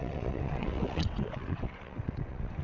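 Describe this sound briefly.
Ocean surf breaking and washing around a wader, with wind buffeting the microphone. The wash swells and fades.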